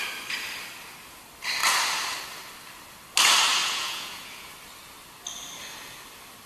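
Badminton rackets striking a shuttlecock in a rally: three sharp hits about two seconds apart, the third the loudest, each ringing on in the echo of a large hall. A short high squeak comes near the end.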